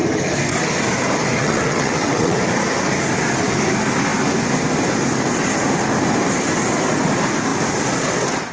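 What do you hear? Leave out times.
Propane shrink-wrap heat gun firing.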